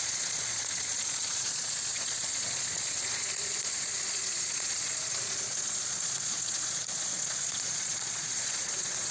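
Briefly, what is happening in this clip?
Sausages, tomato halves and green peppers sizzling on a flat round saj griddle: a steady hiss with scattered small pops and crackles.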